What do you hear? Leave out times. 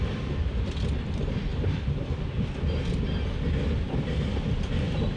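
A 4-4-0 American-type steam locomotive, York #17, approaching with its wooden coach and growing steadily louder as it nears.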